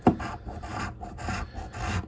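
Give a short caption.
A metal coin scraping the latex coating off a paper lottery scratch-off ticket: irregular rasping strokes.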